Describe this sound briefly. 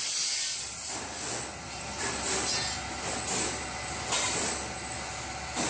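Rotary pipe-bending machine running while a steel tube is bent: a steady machine hum with repeated metal knocks and rattles.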